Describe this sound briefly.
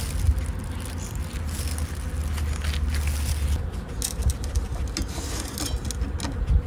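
Insects chirping.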